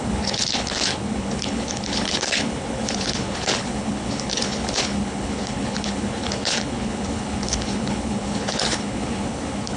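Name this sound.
binder pages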